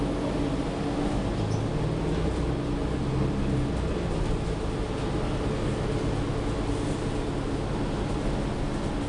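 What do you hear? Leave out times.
Interior drone of a New Flyer XDE40 diesel-electric hybrid bus (Cummins L9 engine, Allison EP40 hybrid drive): a steady hum with a held tone while the bus stands.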